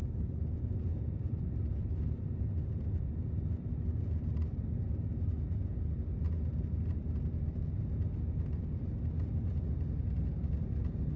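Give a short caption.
Cabin noise of an Airbus A320 moving along the runway: a steady low rumble from its jet engines and the airframe, heard from inside the cabin by the wing.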